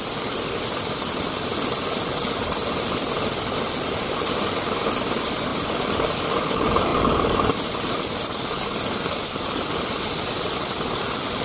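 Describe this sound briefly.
3M Performance HVLP spray gun hissing steadily as it sprays single-stage urethane paint.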